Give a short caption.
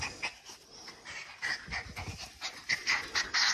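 Small shaggy terrier-type dog panting quickly and breathing close to the phone's microphone.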